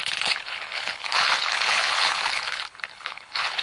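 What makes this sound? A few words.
plastic bag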